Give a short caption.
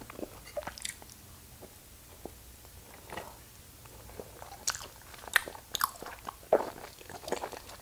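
Close-miked chewing of soft, sticky glutinous rice cake (chapssaltteok), with wet mouth smacks and scattered sharp clicks at an uneven pace.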